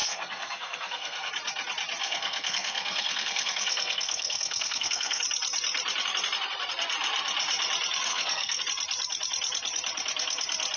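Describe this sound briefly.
Mahindra Jivo 245's two-cylinder diesel engine running under load as the tractor pulls a tiller through the soil, a steady rapid clatter that swells and eases slightly.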